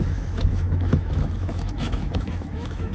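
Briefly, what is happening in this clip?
Fingers pressing a dash-cam cable in behind a car's roof headliner.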